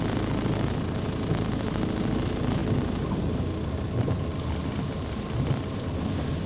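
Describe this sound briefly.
A car driving on wet streets, heard from inside the cabin: steady engine and road noise with tyres on a wet surface.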